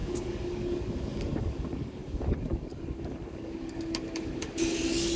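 A passing vehicle: a low rumble with a steady hum, with wind noise on the microphone.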